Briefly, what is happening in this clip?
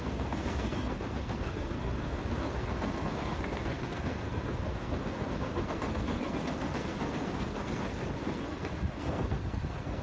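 Freight train of steel gondola cars rolling past, loud and steady: the wheels rumble and rattle on the rails.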